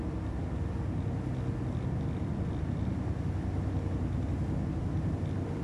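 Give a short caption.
Passenger ferry underway: the engines' steady low hum under a constant rush of wind and water.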